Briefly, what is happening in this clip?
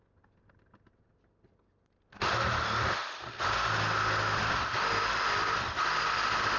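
Electric jigsaw cutting a wooden blank in two runs.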